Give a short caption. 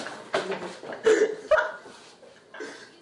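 Teenage boys laughing loudly, with several sharp smacks among the laughs.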